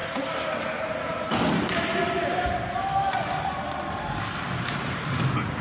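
Ice hockey game in an indoor rink: two sharp knocks from the play on the ice about one and a half seconds in, over spectators' voices, with one long drawn-out shout in the middle.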